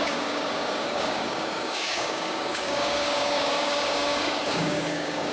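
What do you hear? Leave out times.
Hydraulic block-making press running.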